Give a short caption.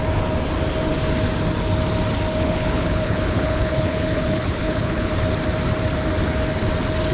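Paddlewheel aerators running: a steady motor drone with a thin whine over the constant rush of churned, splashing water.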